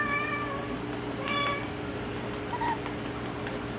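Black kitten meowing in a high voice: one drawn-out meow of about a second, a shorter meow about one and a half seconds in, and a faint brief chirp near three seconds.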